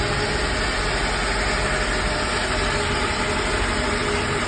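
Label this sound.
car engine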